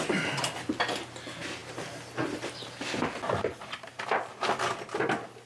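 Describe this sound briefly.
Handling noise of cable and line fittings being worked by hand: a string of irregular clicks, knocks and rattles.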